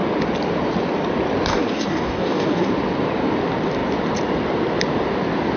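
Steady rush of river water running over rocks, with a few light metallic clicks as fishing pliers work a lure free of a channel catfish's mouth.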